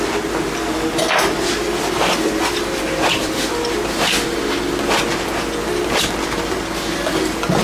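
Short, scattered scrapes and clinks of painting tools, a brush and palette knife working oil paint on the canvas and palette, the loudest about a second in, over a steady low hum.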